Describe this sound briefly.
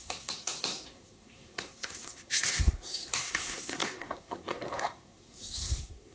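Small plastic rainbow-shaped glitter containers handled, opened and shaken out over a dish of slime: irregular plastic crackles and clicks with a few light knocks.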